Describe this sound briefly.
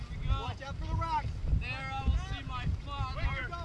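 Indistinct men's voices talking and calling out in a group, with wind rumbling on the microphone.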